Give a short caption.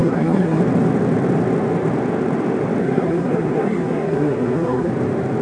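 Steady rushing noise of an automatic car wash at work on the car, heard from inside the cabin.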